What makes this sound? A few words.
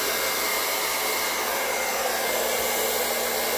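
hair dryer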